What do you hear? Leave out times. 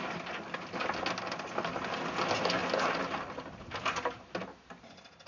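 Coal tipped from a wire basket into a small steam locomotive's bunker.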